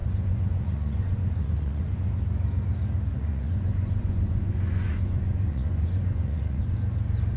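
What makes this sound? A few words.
train horn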